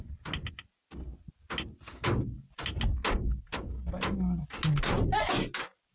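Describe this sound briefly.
Irregular knocks, scrapes and rustling of a hand groping into a gap between old wooden boards packed with dried mud, with a few brief voice sounds mixed in.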